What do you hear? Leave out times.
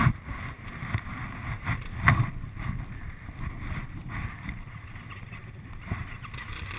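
Honda TRX450R quad's single-cylinder four-stroke engine running as it pushes through deep snow, heard from the handlebars.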